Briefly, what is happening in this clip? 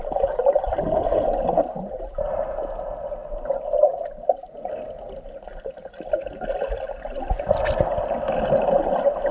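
Underwater sound picked up by an action camera in a waterproof housing: a steady, muffled watery noise.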